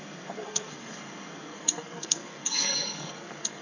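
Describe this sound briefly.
Pen stylus tapping and clicking on a writing tablet during handwriting: irregular sharp ticks, some in quick clusters, over a steady background hiss.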